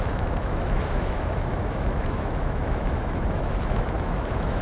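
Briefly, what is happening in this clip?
Loud wind rush and propeller and motor noise picked up by a camera riding on a flying radio-controlled model aeroplane.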